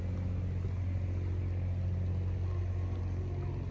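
Steady low rumble of road traffic with a constant hum.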